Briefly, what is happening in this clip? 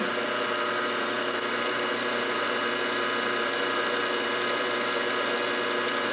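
Milling machine running steady while a drill bores down through a cast base.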